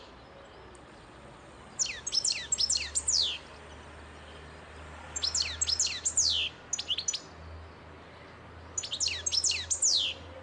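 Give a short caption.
European goldfinch singing.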